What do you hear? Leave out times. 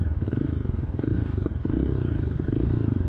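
Dirt bike engine running at low trail speed through mud.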